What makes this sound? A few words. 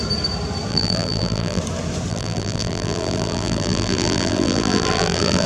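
vehicle engine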